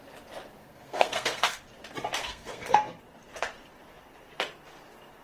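Footsteps crunching and scraping over rubble and debris: a quick run of sharp crunches in the middle, then two single crunches.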